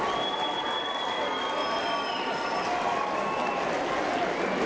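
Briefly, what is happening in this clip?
A large audience applauding steadily, with a few voices calling out over the clapping.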